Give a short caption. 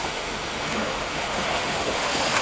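Calm sea water lapping around rocks near the shore: a soft, steady wash of small waves with a few faint splashes.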